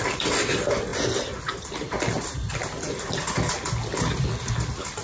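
Close-up eating sounds: wet chewing and lip smacks, with fingers squishing rice and curry, a scatter of small irregular clicks.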